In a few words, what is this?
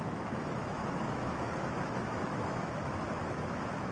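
ship's horn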